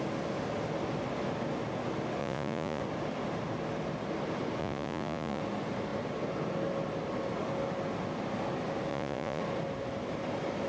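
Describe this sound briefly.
Arlanda Express X3 electric train running slowly into a platform and past close by.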